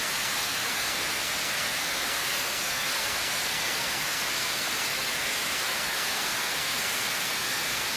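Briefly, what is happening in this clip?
FlowRider wave simulator's pumped sheet of water rushing steadily up and over its padded surf slope, a constant loud water noise.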